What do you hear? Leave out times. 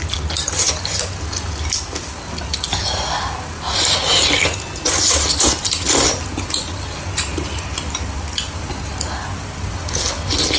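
Close-up eating sounds of spicy wontons in red-oil soup: several slurps and wet chewing, with chopsticks clicking against the bowl.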